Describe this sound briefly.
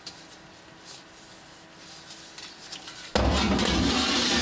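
Intermittent rubbing and scraping as gloved hands handle a bare steel helmet shell and a metal tin on a metal workbench, in a few separate bursts.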